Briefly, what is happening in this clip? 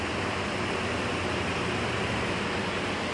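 Loud, steady rushing machinery noise with a low hum underneath: the constant industrial din inside a chicken slaughterhouse's holding shed.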